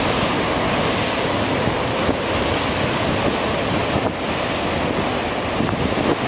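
Rough ocean surf breaking over black lava rocks and washing through them as churning whitewater, a steady rush, with wind buffeting the microphone.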